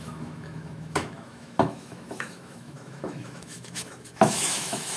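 Scattered light knocks and rubbing of a wooden rolling pin and hands on a floured wooden pastry board as dough rounds are rolled out, about six knocks in all, the loudest near the end. A steady hiss starts near the end.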